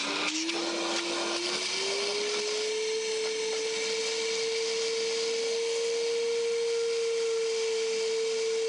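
Milwaukee M12 FUEL 12-volt cordless 1.6-gallon wet/dry vacuum switched on for a water-pickup test. Its motor spins up, rising in pitch over about three seconds, then runs at a steady pitch with a rushing airflow hiss.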